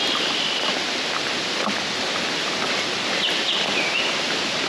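Footsteps at a steady walking pace on a dirt-and-gravel trail, with a few faint high-pitched calls about half a second in and again between three and four seconds.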